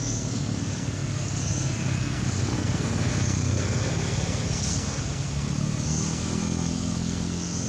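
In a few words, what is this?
vehicle engine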